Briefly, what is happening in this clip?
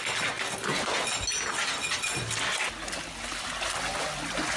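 Two mini pigs eating dry pellets from a bowl, a run of irregular crunching and chomping clicks.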